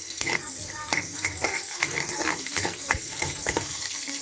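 Oil sizzling in a wok as slices of ginger fry, a steady hiss with frequent sharp crackling pops.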